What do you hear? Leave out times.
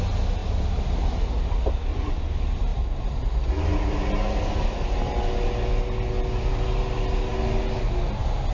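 Chevrolet school bus engine running hard, heard from inside the cab over a steady rumble and road noise.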